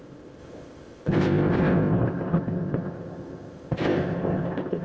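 Three heavy explosions, each a sudden boom followed by a rolling echo lasting a second or more, spaced about two and a half seconds apart.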